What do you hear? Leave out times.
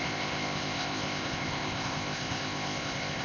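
Car engine running at a steady, unchanging hum, heard from inside the cabin.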